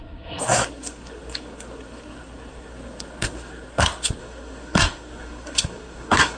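Hands slapping during vigorous signing: a run of sharp slaps in the second half, three loud ones with lighter taps between, irregularly spaced.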